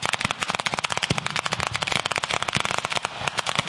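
Ground firecracker battery going off in a dense, continuous string of sharp cracks, many a second, with no pause.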